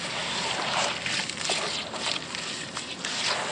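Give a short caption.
Hands crushing crumbly white chalk-like blocks in a basin of water.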